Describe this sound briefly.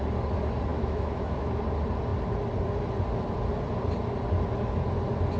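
Steady low rumble with a constant hum, unchanging throughout.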